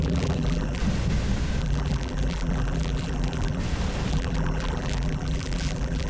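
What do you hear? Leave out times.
Heavy thunderstorm rain on a car, heard from inside, with a freight train's cars rolling past and a steady low rumble.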